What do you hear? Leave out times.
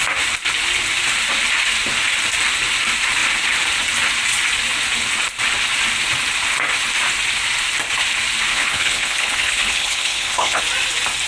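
Pork chops frying in oil in a pan: a steady sizzle broken by scattered sharp crackles.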